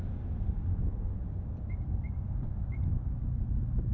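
Low, steady rumble of a stopped motorcycle's engine idling. Three short, high chirps sound about two and three seconds in.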